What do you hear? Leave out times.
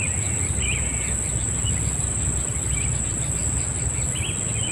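Steady, high-pitched chorus of crickets and other insects, with faint scattered chirps over it.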